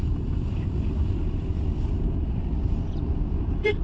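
Steady low rumble of a car driving along a paved road, heard from inside the cabin. A brief high-pitched note cuts in near the end.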